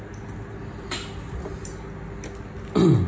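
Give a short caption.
Scattered light clicks and taps of metal wristwatches and watch bands being handled, over a steady low hum.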